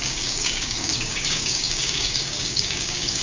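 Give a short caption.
Paneer pieces frying gently on low heat in homemade ghee, a steady soft sizzle with small crackles, and a few clicks as a spatula stirs and turns them.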